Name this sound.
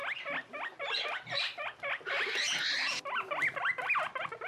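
guinea pig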